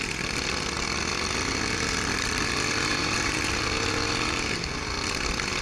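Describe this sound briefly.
Racing go-kart engine heard on board a kart on a dirt oval, running hard with its revs rising and falling again and again through the laps.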